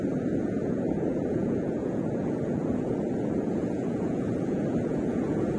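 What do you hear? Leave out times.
Ocean surf on the beach mixed with wind on the microphone: a steady, dull rush with no distinct wave crashes.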